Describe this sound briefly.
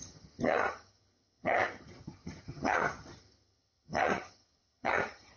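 A dog barking at a balloon in runs of quick, sharp barks.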